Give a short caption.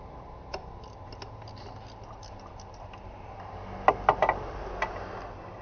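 Hand ratchet and tools working bolts on the engine's intake: short bursts of quick metallic clicks and scattered knocks, over a steady low hum.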